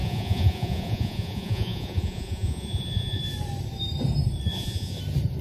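Paris Metro Line 1 rubber-tyred train rumbling as it brakes to a stop at a station platform, with faint thin high squeals during the braking.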